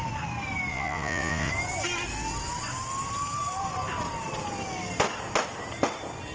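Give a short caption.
Police siren wailing, its pitch slowly rising and falling, over low engine and road rumble from moving motorcycles.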